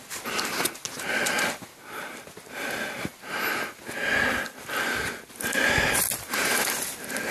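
Footsteps through dry desert brush and loose hoed soil: a run of short rustling swishes at a walking pace, about one every two-thirds of a second.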